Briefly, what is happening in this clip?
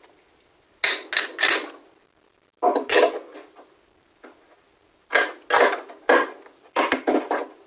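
Small metal hardware (bolts, nuts, washers and a small wrench) clicking and knocking against a plywood jig block and the wooden workbench as the jig is assembled by hand. The clicks come singly and in short clusters.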